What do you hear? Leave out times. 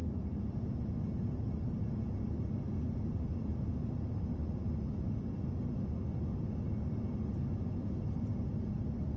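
Steady low rumble inside the cabin of an Embraer ERJ-145 on its descent: airflow noise and the jet engines heard from a window seat, running evenly.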